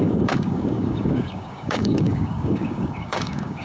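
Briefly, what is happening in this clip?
Hatchet chopping into a hard, dry pine stump.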